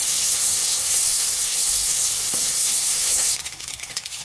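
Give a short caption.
Chopped onions sizzling in hot oil in a steel kadai while a perforated slotted spoon stirs them.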